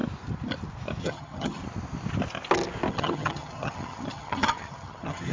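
Pigs grunting repeatedly in short, irregular low grunts, with a couple of sharp knocks, about halfway and again near the end.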